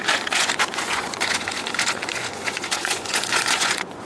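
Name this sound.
paper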